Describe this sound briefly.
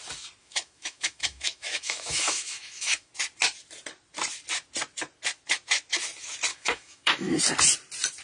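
Pieces of paper and cardstock being handled: many small irregular taps and rustles as sheets are picked up, flexed and laid down on a table.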